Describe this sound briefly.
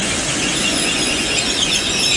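Great Western Railway Hitachi Intercity Express Train running along the platform, a steady rumble of running gear with high wheel squeal coming and going.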